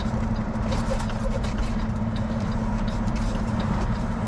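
Semi-truck diesel engine running at low speed, a steady low hum heard from inside the cab, with a few faint clicks over it.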